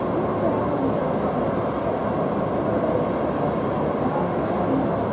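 Twin-engine propeller plane taxiing, its engines a steady, even noise carried over from across the airfield.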